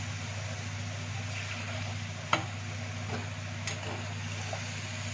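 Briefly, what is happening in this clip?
Steel utensils and cookware clinking on a gas stove.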